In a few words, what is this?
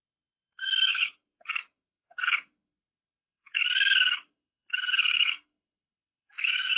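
ferret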